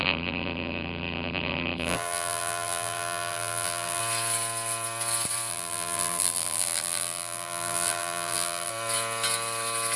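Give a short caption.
Backpack brush cutter's small petrol engine running at high speed as it cuts grass and weeds, a steady buzzing engine note.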